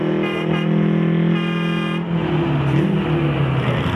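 Heavy truck-based pulling tractor's diesel engine running hard on the pull, with an air horn giving two short toots and then a longer blast. About two seconds in, the steady engine note breaks up and falls away.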